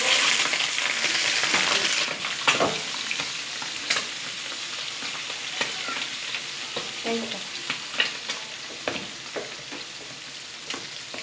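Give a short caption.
Uncoated pieces of beef tripe sizzling in hot oil in a frying pan, with scattered crackling pops.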